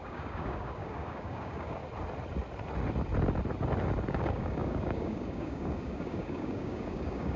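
Wind buffeting the microphone over the low rumble of road travel, growing louder for a couple of seconds about three seconds in.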